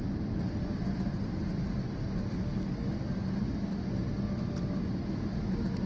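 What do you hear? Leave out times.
Steady cabin noise of a jet airliner in flight on its descent: an even rumble of engines and rushing air.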